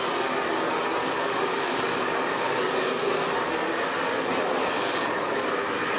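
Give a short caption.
Chaoba 2000-watt hair dryer running with a steady, loud rush of air.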